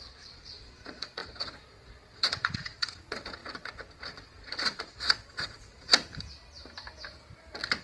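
Irregular plastic clicks and clatter of a cassette tape and its case being handled and loaded into the cassette deck of a CCE SHC-9900 stereo.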